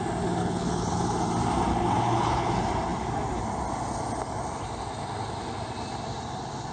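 Road traffic: a motor vehicle passing close by on the highway, its engine and tyre noise swelling to a peak about two and a half seconds in and then fading into steady traffic noise.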